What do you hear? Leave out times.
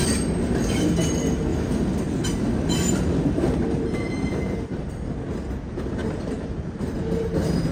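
R68 subway train rolling slowly through the yard's curves and switches: a steady low rumble, with high wheel squeal on the tight curves coming and going in several spells.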